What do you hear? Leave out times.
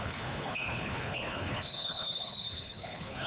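Basketball game in a large gym: the ball bouncing on the hardwood court and players' voices calling, all echoing in the hall.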